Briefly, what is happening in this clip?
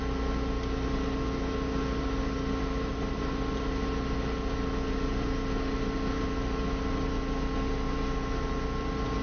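Steady machinery hum, several fixed tones over a low rumble, typical of the background machinery in a ship's workshop.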